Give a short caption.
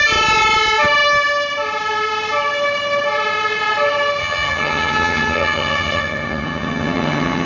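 The diesel engine of a Mercedes-Benz telescopic-mast fire truck (the TM54) grows louder as it pulls out.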